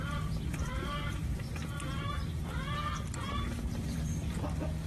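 Chickens clucking faintly: a run of short calls, each rising then falling in pitch, over a low steady hum, with a few soft ticks near the end.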